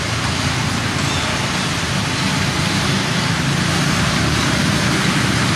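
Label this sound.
motorbike traffic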